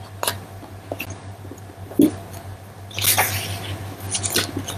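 Soft handling sounds of a paperback book being moved and lowered: a few light clicks and taps, a dull knock about two seconds in, and a brief rustle a little after three seconds.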